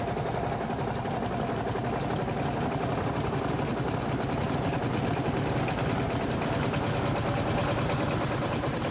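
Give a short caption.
Vintage single-cylinder diesel tractors, an Ursus and a Lanz Bulldog-type among them, running past one after another, their engines making a fast, regular beat.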